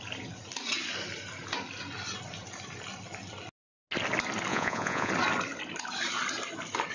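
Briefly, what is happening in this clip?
Metal spoon stirring and scraping chilli sambal frying in a steel wok, with sizzling and clinks against the pan.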